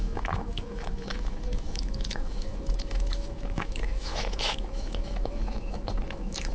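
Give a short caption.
Close-miked biting and wet chewing of soft layered chocolate crepe cake, with many small sharp mouth clicks.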